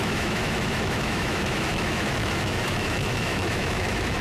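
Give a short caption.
Loud, steady, heavily distorted roar from a ballistic missile launch, with no break or change in level.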